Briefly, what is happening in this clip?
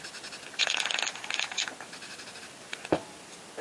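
Spray paint can in use.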